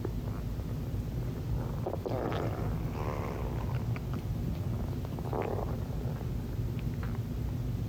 Sound effects > Animals
Dog Upset Stomach
The closeup sound of a dog's upset stomach gurgling.